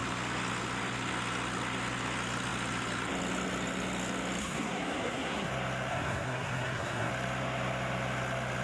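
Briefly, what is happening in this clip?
JCB backhoe loader's diesel engine running steadily, under a constant hiss.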